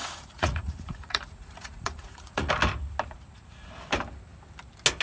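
Plastic wrap crinkling, then a string of sharp clicks and knocks as a hard plastic tool case holding a punch set is handled and opened, the metal punches and hammer shifting inside.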